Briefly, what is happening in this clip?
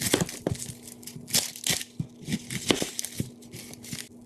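A chef's knife cutting through a whole onion on a wooden cutting board while its dry papery skin is torn off.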